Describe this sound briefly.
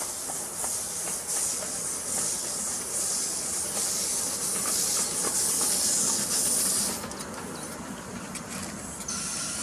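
Ride-on miniature live-steam locomotive passing slowly at close range: rhythmic chuffs of exhaust steam and a steady hiss over the rumble of the wheels on the rails.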